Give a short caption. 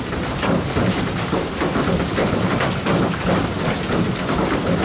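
Rain falling on a corrugated metal roof: a steady patter dotted with sharper ticks of single drops. A dove cooing is heard over the rain.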